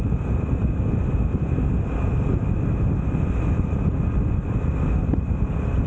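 Loud wind noise on the microphone over a motorcycle engine running as the bike rides along at speed.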